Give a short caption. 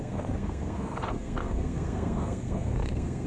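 Vehicle driving up a block-paved road: steady engine and tyre rumble, broken by irregular short bumps and rattles.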